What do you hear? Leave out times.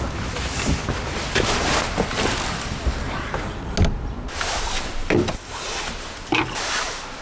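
A zipper being pulled, amid scattered sharp clicks, knocks and rustling of things being handled.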